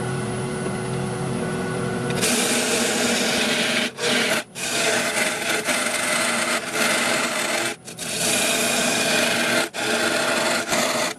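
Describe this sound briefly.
Wood lathe running.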